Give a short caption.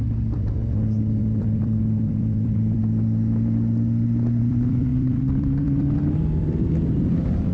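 Sport motorcycle engine running under way at steady throttle.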